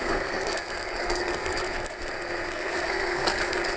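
iScooter iX4 electric scooter running at speed: a steady motor whine over the rumble and rattle of its tyres on a rough road surface, with a single click about three and a half seconds in.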